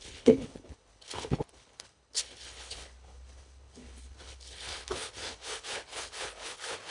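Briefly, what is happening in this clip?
A towel-wrapped roll of bubble wrap and wet felt around pipe insulation being rolled back and forth on a table to full the felt.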